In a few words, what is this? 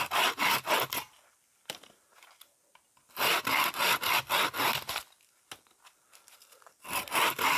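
hand saw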